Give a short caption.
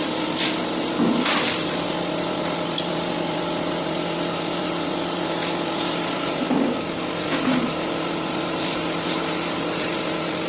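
Steady machine hum with several held tones, broken by a handful of sharp knocks and clicks.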